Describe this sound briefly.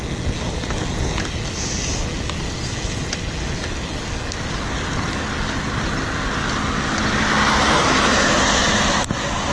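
Wind rushing over the microphone and tyre noise from a mountain bike coasting fast downhill on asphalt.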